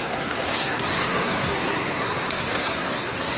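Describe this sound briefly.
A cricket chirping in a fast, even pulse over a steady hiss, with a few short knife clicks on a plastic lid.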